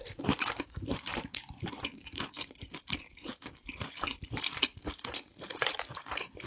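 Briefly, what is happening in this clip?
Close-up chewing of spicy seafood.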